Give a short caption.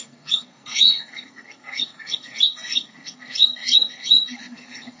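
Guinea pig squeaking.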